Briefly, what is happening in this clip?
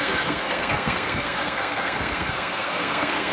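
Several EMD GP9 diesel locomotives (two-stroke 567 engines) run steadily at low speed, with their wheels rolling over the rails. Irregular low thumps come through at intervals, the mark of a flat spot on a locomotive wheel, which is why the train is held to about 25 mph.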